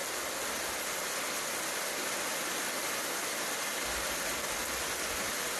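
Thunderstorm ambience: a steady, even hiss with no thunder clap.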